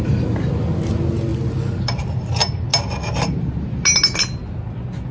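Light metallic clinks of metal parts or tools being handled, a handful of sharp ringing chinks clustered from about two to four and a half seconds in, over a low steady rumble.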